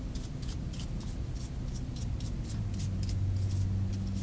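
Small lint brush scratching in quick, irregular strokes as it scrubs lint out of a sewing machine's bobbin case, over a low steady hum.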